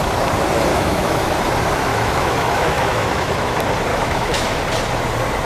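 Steady engine and road noise of a moving open-top tour bus, heard from its open upper deck.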